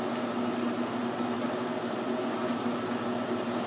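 Precision Matthews 12x36 metal lathe running with a steady hum while a parting blade cuts a deep groove in a spinning steel bar.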